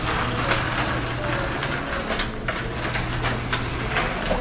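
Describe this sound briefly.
Small plastic wheels of a pull-along shopping-basket trolley rolling over a tiled floor, with a steady rattle and rumble and many small clicks.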